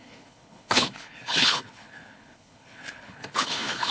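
Louvered overhead cabinet doors in a camper van being handled: a sharp knock about a second in, a short rushing noise just after, and a few clicks and rubbing sounds near the end.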